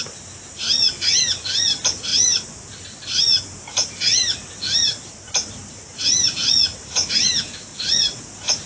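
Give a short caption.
Small birds chirping.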